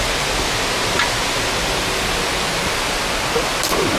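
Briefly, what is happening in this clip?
Steady rush of creek water.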